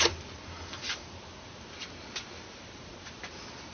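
A spinner turning a freshly poured acrylic painting in its tray: a sharp tap about a quarter second in, then a faint low hum of the spinning with a few faint ticks roughly a second apart.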